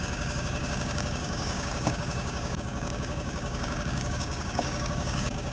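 Small outboard motor idling steadily, with two brief knocks about one and a half and four and a half seconds in.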